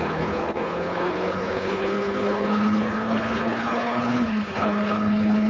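BMW M3 Group A race car's 2.5-litre four-cylinder engine heard from inside the cabin, accelerating with its pitch climbing steadily, then a quick upshift about four and a half seconds in before it pulls again.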